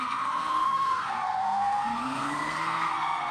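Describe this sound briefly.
Cars doing donuts.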